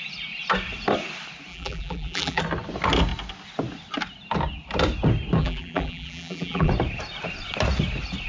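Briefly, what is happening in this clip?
Birds calling steadily in the background.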